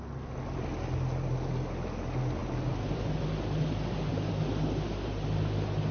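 Outboard motor running under way on a fiberglass bass boat: a steady engine hum whose note shifts a little about two and a half seconds in, under the rush of water along the hull and wind on the microphone.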